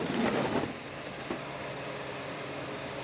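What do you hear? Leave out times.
Scattered metal clunks and knocks from aluminium transmission case parts being handled and set down on a sheet-metal workbench.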